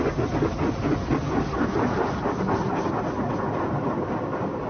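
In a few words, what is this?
car wash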